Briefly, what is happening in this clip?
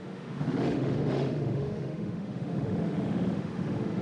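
An engine running steadily, its pitch shifting now and then, with a few brief louder rushes.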